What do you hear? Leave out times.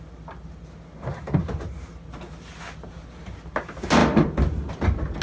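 Handling clatter of the speaker mounting assembly being moved and flipped over: scattered light clicks.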